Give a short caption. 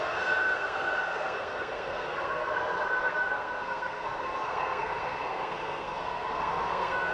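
Embraer E175 regional jet's turbofan engines running with a steady whine, the pitch sinking slightly.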